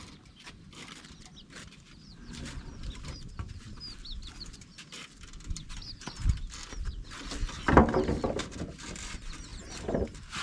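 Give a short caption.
Chicks peeping in short, high, falling chirps, over and over. Several loud knocks, about five in all, come as long wooden poles are handled and dropped while being unloaded from a motorcycle.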